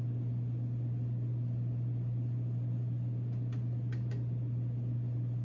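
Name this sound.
spatula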